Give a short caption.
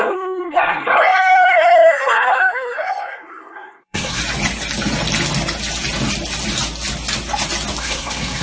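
A man and a curly-coated brown dog howling together.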